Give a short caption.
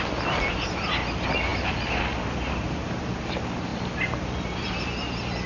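Songbirds chirping and trilling over a faint, steady outdoor background.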